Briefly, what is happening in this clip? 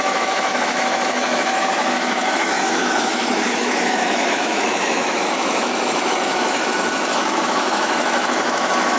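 1967 Belarus tractor's diesel engine running steadily under load as it pulls a rotavator through the soil, with a steady whine running through the engine sound.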